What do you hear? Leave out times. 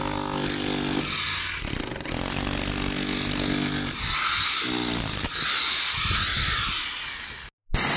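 Handheld electric power tool running on metal pipes: a steady motor whine that stops and restarts several times, shifting slightly in pitch.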